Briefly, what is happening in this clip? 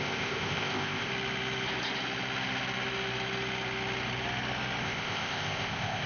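John Deere 4320 compact tractor's 48-horsepower diesel engine running as the tractor is worked and driven.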